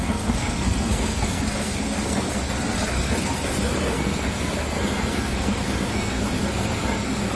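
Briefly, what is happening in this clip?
Pressure washer running.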